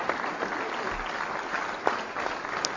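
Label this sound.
audience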